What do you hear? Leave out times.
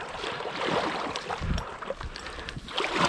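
Wading through shallow marsh water: continuous sloshing and splashing.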